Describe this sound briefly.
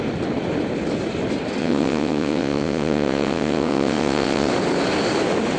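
TM300 two-stroke enduro motorcycle engine at speed, revving up and falling back again and again as the rider works the throttle and gears, with heavy wind noise over a helmet-mounted microphone.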